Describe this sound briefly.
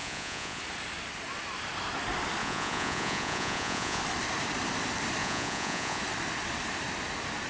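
Atlantic Ocean surf breaking on a sandy beach.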